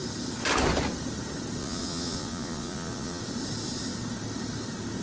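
A single short thump about half a second in, followed by a low, steady background hiss.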